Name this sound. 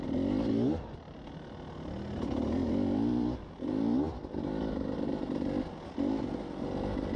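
motorcycle engine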